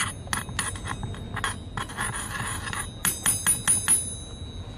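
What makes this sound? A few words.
ringing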